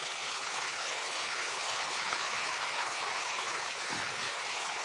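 Audience applause, a steady clapping that swells just after the start and holds evenly throughout.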